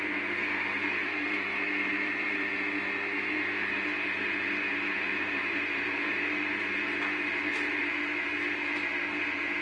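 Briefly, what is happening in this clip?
Front-loading washing machine running its wash, the drum turning a wet blanket, with a steady motor hum and whine.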